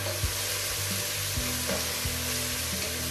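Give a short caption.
Chopped onions frying in oil in a pot, sizzling steadily while a wooden spoon stirs them, with a few knocks of the spoon against the pot.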